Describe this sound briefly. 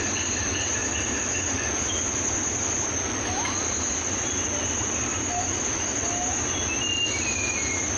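Steady high-pitched drone of crickets or other insects.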